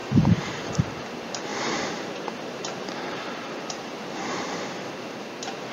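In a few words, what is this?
computer mouse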